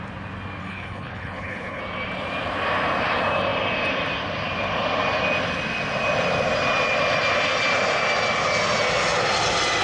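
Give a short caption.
Embraer 175 regional jet on approach flying past.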